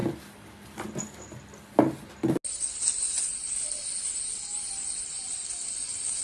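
A cardboard box knocking and scuffing on a tile floor as a cat shoves it around with its head inside: a few short sharp knocks, the loudest a little over one and a half seconds in. About two and a half seconds in it cuts to a steady high-pitched hiss.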